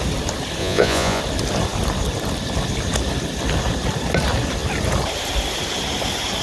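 Wooden spatula stirring fried cabbage and egg in a metal wok, knocking sharply against the pan twice, about a second in and again near four and a half seconds in, over a low sizzle of frying.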